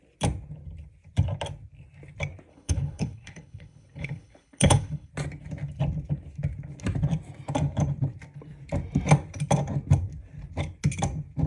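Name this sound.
wrench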